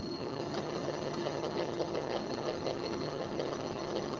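Small metal lathe running steadily with a constant hum and a rattly mechanical whir, while a high-speed-steel tool bit takes a light pass of about five thousandths on an A2 tool steel part.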